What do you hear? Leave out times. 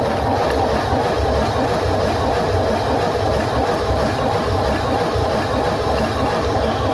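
Traditional water-powered stone flour mill running: the turning millstone and its wooden grain feeder make a loud, steady rumbling clatter.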